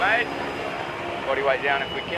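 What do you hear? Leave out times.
Indistinct voices in short bursts over a faint, steady mechanical hum with a thin whine.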